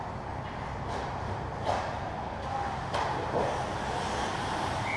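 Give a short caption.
Ice hockey play: a steady scrape of skates on the ice.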